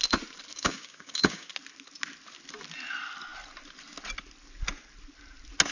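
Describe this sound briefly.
Ice tools and crampons striking the ice of a frozen waterfall.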